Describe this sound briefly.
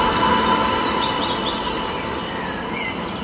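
Steady background hum and noise that slowly fades.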